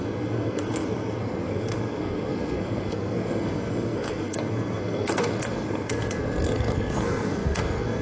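Scattered light metallic clicks and taps of a wrench working the nut on a car battery terminal clamp, coming more often in the second half, over a steady low background rumble.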